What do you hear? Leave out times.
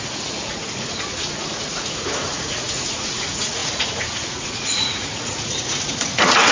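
Birds calling.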